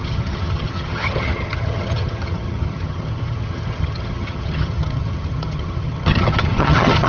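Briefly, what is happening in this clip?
Wood campfire crackling and popping.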